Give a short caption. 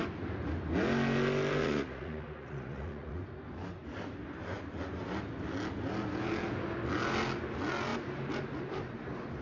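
Monster truck's supercharged V8 revving hard, its pitch sweeping up and down as it drives the course.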